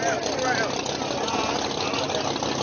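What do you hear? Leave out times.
Drag-racing cars' engines.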